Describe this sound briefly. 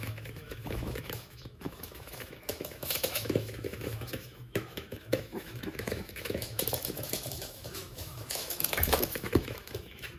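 Two toy poodle puppies playing on a padded floor mat: scrabbling paws and rustling, with scattered light taps and knocks.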